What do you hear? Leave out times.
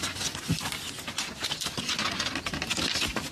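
Hand work with bamboo: poles and thin strips clattering, rustling and knocking as they are handled and lashed to a wooden frame, in irregular bursts with sharp clicks scattered through.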